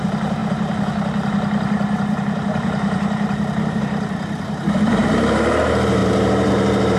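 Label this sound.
truck engine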